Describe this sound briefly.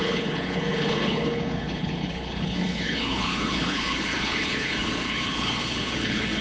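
Petrol engine of a Lucas swing-blade portable sawmill running steadily.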